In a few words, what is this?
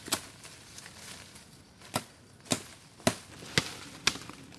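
strikes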